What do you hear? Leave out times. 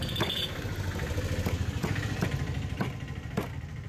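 A knife chopping raw chicken on a wooden stump block.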